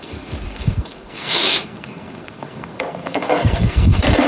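Soft clunks, knocks and scrapes of a Mercury 40 four-stroke outboard's lower unit being worked down and off the midsection, its driveshaft sliding out of the housing. A short breathy hiss comes about one and a half seconds in.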